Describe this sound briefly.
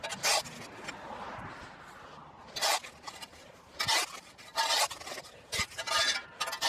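A long-handled hand tool scraping soil and grass along the edge of a concrete footpath, in a dozen or so irregular short rasping strokes.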